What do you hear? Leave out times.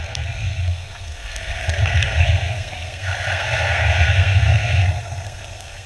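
Shallow sea water heard from under the surface.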